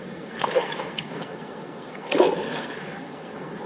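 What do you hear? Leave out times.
River water running steadily, with three brief louder bursts of sound.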